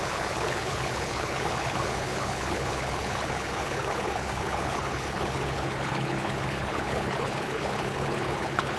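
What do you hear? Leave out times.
Stream water running steadily over stones.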